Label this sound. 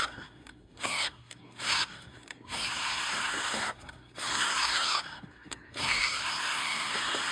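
drill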